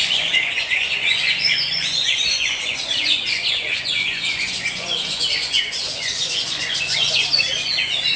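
Many caged cucak hijau (greater green leafbirds) singing at once: a dense, unbroken stream of overlapping high chirps and whistles.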